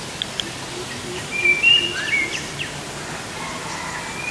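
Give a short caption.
A dawn chorus of several wild birds singing and calling together, with many short chirps and whistles overlapping.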